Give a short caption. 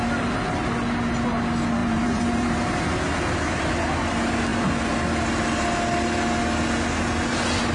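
Cat 319D LN tracked excavator's diesel engine running steadily, with a steady whine held over the engine noise.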